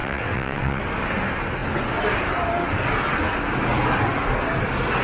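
Street ambience: a steady hum of road traffic with faint, indistinct voices.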